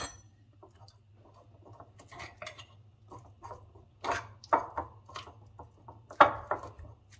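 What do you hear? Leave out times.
Cutlery scraping and clinking on ceramic: a knife spreading tuna mayonnaise on bread on a plate, and a spoon scraping out a ceramic bowl, ending in a run of quick, regular scraping strokes.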